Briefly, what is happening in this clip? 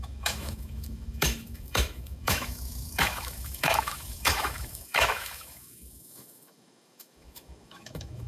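Hatchet chopping through creek ice.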